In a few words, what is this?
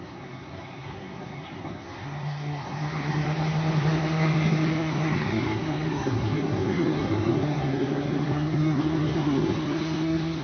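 vehicle engine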